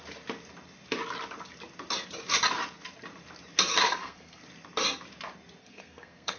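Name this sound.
spoon in pot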